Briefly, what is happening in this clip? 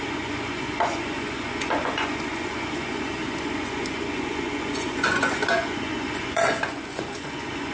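Kitchen knife slicing long red chillies on a wooden chopping board.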